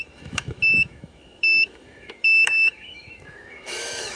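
Radio-control transmitter beeping: four short high-pitched beeps, the last one longer, with a couple of sharp switch clicks among them. A brief burst of noise near the end.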